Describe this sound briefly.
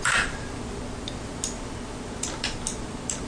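Computer keyboard keystrokes.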